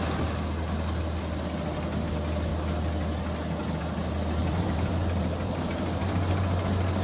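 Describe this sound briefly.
Kubota DC60 combine harvester's diesel engine running, first at a lower steady speed.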